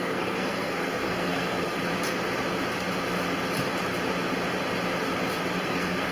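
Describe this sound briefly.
Steady hiss and hum of room noise, with a few faint clicks of a knife against a plastic cutting board as it works the skin off a prickly pear pad.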